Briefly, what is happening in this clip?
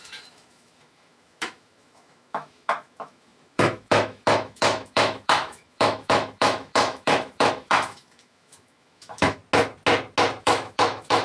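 Hammer blows on the wooden window frame.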